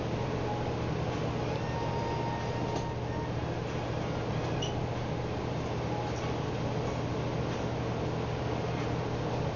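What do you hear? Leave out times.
Steady hum and hiss inside a Saemaul train passenger car standing still before departure, from its air conditioning and onboard power equipment. A few faint clicks can be heard over it.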